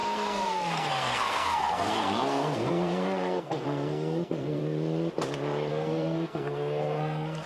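Mitsubishi Lancer Evolution rally car's turbocharged four-cylinder engine. Its note falls as the car slows for a tarmac corner and blips up and down a couple of times on the downshifts. It then accelerates away with four quick upshifts, each a brief dip in the sound, and a different engine note takes over near the end.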